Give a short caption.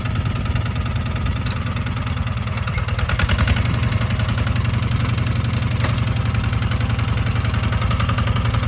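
Kubota RT155 walking tractor's single-cylinder diesel engine running steadily while it plows.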